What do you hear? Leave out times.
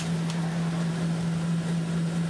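Diesel engine drone and road noise heard inside a city route bus cruising along a road.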